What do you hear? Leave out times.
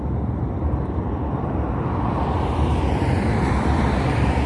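Road traffic: several cars passing one after another, their tyre noise swelling and fading, over a steady low rumble.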